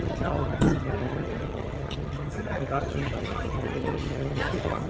Weidengasse, Köln - Friday evening street live
ambience in Weidengasse, Köln, Friday evening, in front of a restaurant, preparations for a wedding
Cologne, Germany, 6 July